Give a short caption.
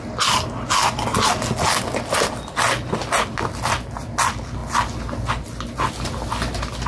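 Crunchy onion-ring snack being bitten and chewed close to the microphone.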